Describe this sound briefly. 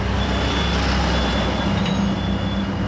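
Steady diesel engine drone of a slow-moving wheel loader and dump truck.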